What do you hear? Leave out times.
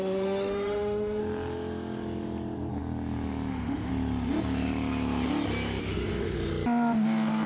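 Sport motorcycle engines ridden hard around a race track, revving up and falling back through the gears as the bikes pass and pull away. The pitch climbs and drops again and again, with abrupt jumps where the recording cuts between passes.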